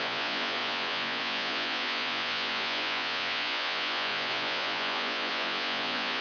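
Large industrial floor fan running at its highest speed setting: a loud, steady rush of air over a low motor hum.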